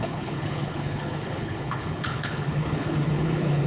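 A steel ladle clinking against metal pots and bowls, a few sharp clinks about halfway through, as curry is ladled out. Under it runs a steady hum of street traffic.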